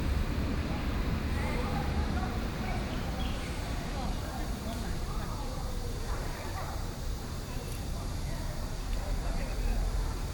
Diu Diu Dang Forest, Yilan City - in the Square
Sitting in the Square, Very hot weather, Many tourists
Sony PCM D50+ Soundman OKM II